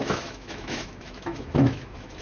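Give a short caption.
Household handling sounds on a kitchen counter: scattered light knocks and clatters.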